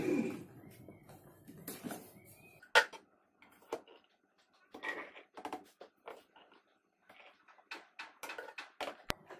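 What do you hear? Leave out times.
Usha food processor motor running with its juicer attachment on pomegranate seeds, a steady whine.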